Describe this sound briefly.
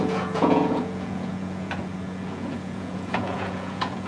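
Long metal ladle stirring and scraping in a large metal cooking pot of gravy, with scattered knocks of the ladle against the pot over a steady low hum.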